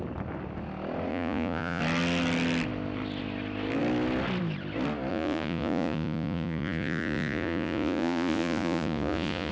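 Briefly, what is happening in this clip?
On-board sound of a motocross dirt bike engine, revving up hard and dropping back over and over as the rider accelerates, shifts and rolls off the throttle for corners.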